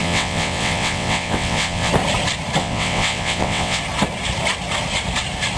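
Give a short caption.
Passenger coaches of a steam-hauled train rolling past, their wheels clicking irregularly over the rail joints, with the steam locomotive's exhaust hissing from the head of the train.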